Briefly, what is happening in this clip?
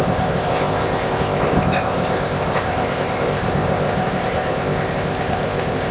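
Semi truck's diesel engine and road noise heard from inside the cab, a steady drone at low speed with a faint steady whine above it.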